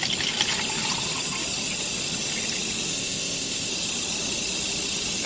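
Water poured in a steady stream from a stainless steel camping pot into a stainless steel mug, about 750 millilitres, with insects chirping steadily in the background. Right at the end a loud, held pitched sound begins.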